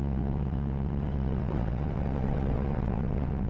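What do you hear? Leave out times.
2013 Harley-Davidson Road Glide Ultra's V-twin engine running steadily at road speed, heard from the rider's seat.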